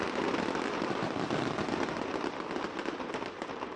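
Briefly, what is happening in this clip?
Fireworks crackling densely: a rapid, continuous crackle of many small pops from fountains and crackling star bursts.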